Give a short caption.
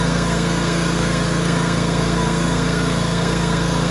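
A Craftsman gas pressure washer's small engine and pump run steadily under load while the wand sprays water onto concrete, the spray adding a hiss.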